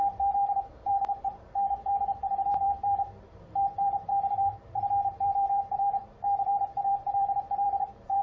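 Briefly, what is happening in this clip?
Morse code (CW) sent by FLDigi through an ICOM IC-7300: one steady beep keyed in dots and dashes at machine-even speed. It spells out the reply "AA6MZ DE ND3N TNX FOR CALL U…".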